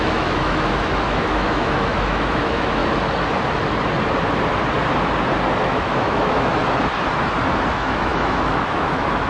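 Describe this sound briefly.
Jet engine roar of a British Airways Boeing 777-200ER airliner flying overhead.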